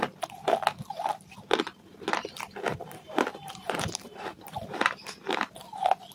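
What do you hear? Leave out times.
Close-up mouth sounds of someone biting and chewing crunchy chunks of clay.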